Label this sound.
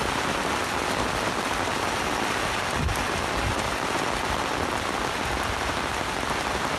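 rain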